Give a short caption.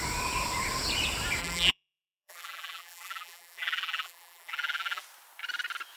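Outdoor ambience of steady hiss with faint, scattered bird chirps.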